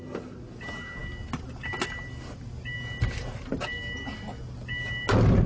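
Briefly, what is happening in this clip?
Car's warning chime beeping over and over, evenly spaced, over the engine idling, while the driver's door stands open.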